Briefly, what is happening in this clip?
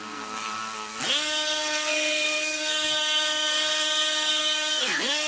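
Stihl MSA 220 battery chainsaw's electric motor whining as it is run.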